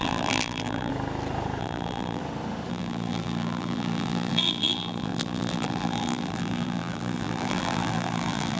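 Road traffic with a motor vehicle engine running steadily, and a vehicle horn tooting twice in quick succession about four seconds in.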